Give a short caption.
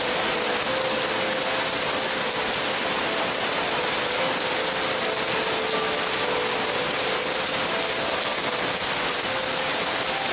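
Heavy rain falling steadily.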